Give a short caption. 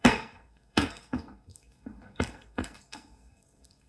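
Silicone spatula stirring and mashing mascarpone, butter and egg yolks in a glass bowl.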